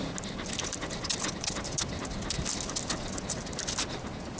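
Clear plastic protective film being peeled and pulled off a stainless steel watch bracelet: faint, irregular crinkling and small clicks, with the bracelet links clicking as it is handled.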